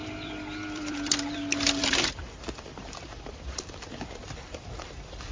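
A drawn-out low animal call held at one pitch for about two and a half seconds, cut off suddenly. After it come faint scattered clicks and rustles, like dry twigs and brush being moved.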